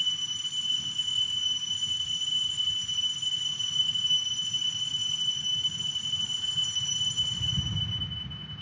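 Altar bells rung continuously at the elevation of the chalice during the consecration at Mass: a steady, high, sustained ringing that fades out near the end.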